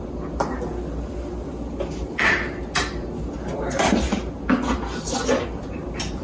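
Kitchen counter handling: a series of short clicks and knocks as a plastic whey protein tub and an ice cream carton are picked up, opened and set down. The sharpest knock comes about two and a half seconds in, and another about four seconds in.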